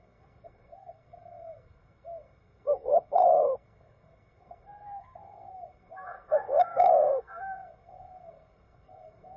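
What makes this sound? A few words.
spotted dove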